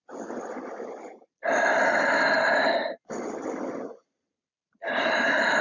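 A person breathing deeply and audibly while holding a stretch: long breaths, each lasting a second or more, alternating quieter and louder, with short silent pauses between them.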